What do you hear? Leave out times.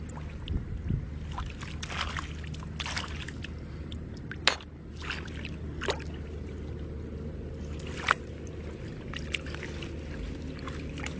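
Hands splashing and sloshing in shallow water, with scattered small splashes and clicks as snails are picked from among water lilies. Under it runs a steady low motor drone.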